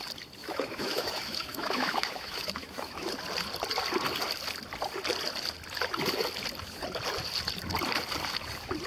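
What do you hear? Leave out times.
Water splashing and lapping at a kayak's hull as it is paddled, in irregular strokes, with a steady high-pitched drone underneath.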